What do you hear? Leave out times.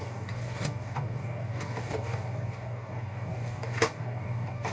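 Trading card packs and a cardboard box being handled on a tabletop: light rustling and small taps.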